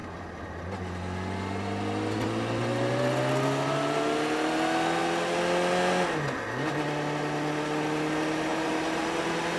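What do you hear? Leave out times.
Motorcycle engine pulling through the gears while riding: its pitch climbs and drops sharply at two upshifts.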